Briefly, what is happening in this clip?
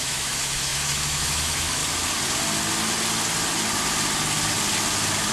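Engines of approaching emergency vehicles running, their low drone stepping up and down in pitch and slowly getting louder.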